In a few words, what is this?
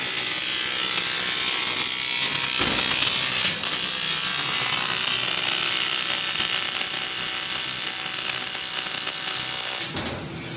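welding arc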